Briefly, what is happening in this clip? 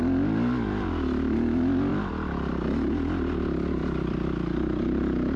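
Dirt bike engine running under load as it works uphill through grass, revs rising and falling with the throttle.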